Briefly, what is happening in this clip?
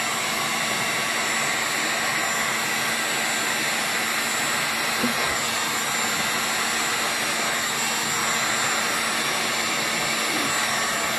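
Handheld hot-air blower running steadily over wet epoxy resin: an even rush of air with a faint constant whine.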